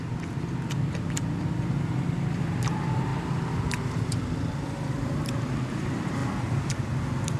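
A steady low hum like a running engine, with a dozen or so scattered sharp clicks and smacks from chewing and from fingers picking at grilled prawns on a plate.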